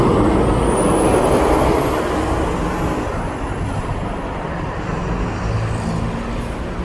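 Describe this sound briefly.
A city bus pulling away.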